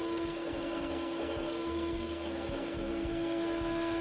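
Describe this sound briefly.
Woodworking power tools.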